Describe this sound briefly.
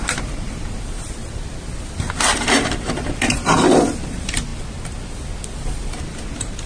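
Clear plastic CD jewel case being handled.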